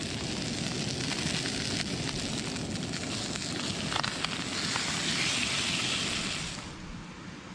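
Whole trout frying in butter in a metal pan, sizzling steadily, with a few light clicks and scrapes from a plastic spatula against the pan. The sizzle cuts off about seven seconds in.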